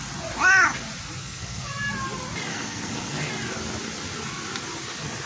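A cat meowing: one loud meow about half a second in, then a couple of faint, thin meows.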